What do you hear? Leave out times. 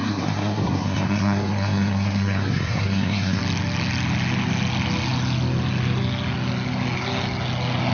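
Antonov An-2 biplane's nine-cylinder radial engine at high power with its propeller, a steady deep drone as the plane accelerates on its takeoff run.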